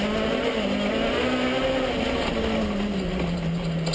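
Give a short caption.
Citroën Saxo Kit Car's four-cylinder rally engine heard from inside the cabin at stage speed, its note swinging up and down with the throttle and gear changes.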